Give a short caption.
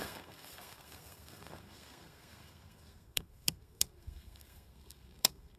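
Camping gear handled while a tent is pitched.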